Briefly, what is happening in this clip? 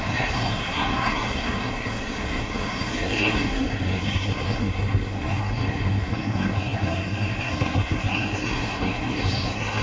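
Double-stack intermodal freight train's container cars rolling past: a steady rumble of steel wheels on rail, with faint thin high wheel squeals wavering over it.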